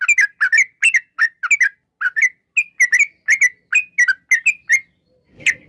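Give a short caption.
Caged yellow-vented bulbul (trucukan) singing loudly.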